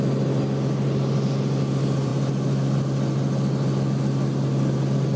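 Helicopter in flight: a loud, steady drone of engine and rotor with a strong low hum.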